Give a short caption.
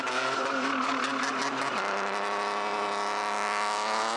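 Drift car's engine running hard while its tyres squeal and skid.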